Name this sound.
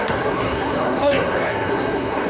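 dog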